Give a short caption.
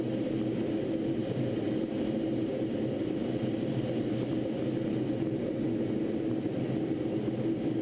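In-flight noise of a T-38 twin-turbojet chase plane heard from on board: a steady, unchanging drone of engine and rushing air.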